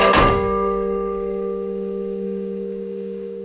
Le Bourg, La Hoguette, France - La Hoguette - Église Saint-Barthélemy
La Hoguette (Calvados)
Église Saint-Barthélemy
12H